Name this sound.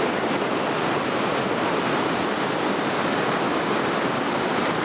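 waterfall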